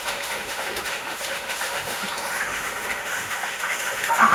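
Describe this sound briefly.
Water from a garden hose splashing steadily into metal pans of duck water.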